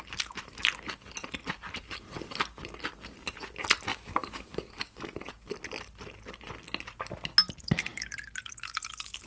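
Close-miked chewing of sticky raw beef slices, with many quick, irregular wet mouth clicks. A single sharper click comes about seven and a half seconds in, after which the chewing sounds thin out.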